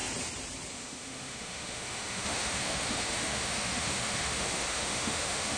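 Steady rushing hiss of water pouring from inlet pipes into crowded concrete catfish tanks. It grows louder about two and a half seconds in and then holds steady.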